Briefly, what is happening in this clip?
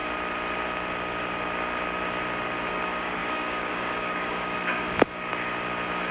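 Steady mechanical hum made of several fixed tones over a hiss, with a few sharp clicks scattered through it.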